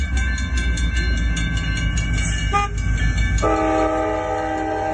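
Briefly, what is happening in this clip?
Approaching CSX diesel locomotive sounding its horn in blasts.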